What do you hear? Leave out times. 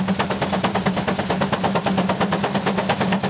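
Antique engine running, its exhaust making a fast, even train of sharp pops over a steady low hum.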